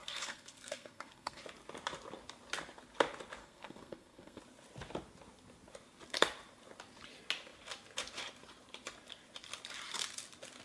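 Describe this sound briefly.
Foil wrappers of trading card packs crinkling and tearing as packs are opened by hand, with cardboard rustling and scattered small clicks and taps at an irregular pace.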